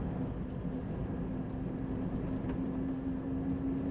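Scania 113 truck's six-cylinder diesel engine running at a steady cruise, heard from inside the cab as a steady low hum over road and tyre noise.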